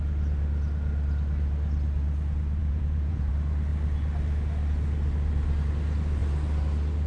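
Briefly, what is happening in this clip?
8mm film projector running: a steady low hum with a whirring noise over it.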